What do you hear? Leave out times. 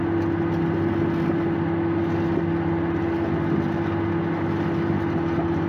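Microwave oven running with a steady, loud hum while steel wool on its turntable sparks and burns inside, with continual fine crackling.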